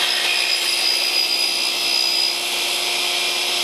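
Compound sliding miter saw running at full speed with a steady high whine, making a square cut into plywood.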